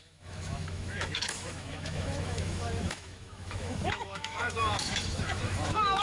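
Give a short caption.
Axe chopping a standing block of wood.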